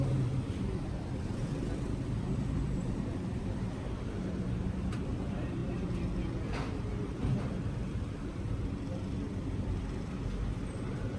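Steady low rumble of road traffic, with engines running, and faint voices in the background.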